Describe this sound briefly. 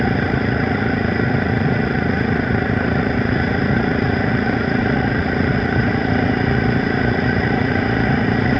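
Motorcycle engine running while the bike is ridden.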